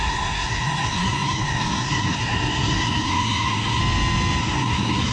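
FPV quadcopter's brushless motors and propellers whining at a steady high pitch that rises slightly about one and a half seconds in, over a low rushing of air.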